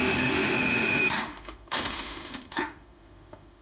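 Electric food processor motor running steadily with a high whine as it blends frozen apricot pieces and cream, then switched off about a second in. A few plastic knocks and clicks follow as the bowl's lid is taken off, the sharpest near the end.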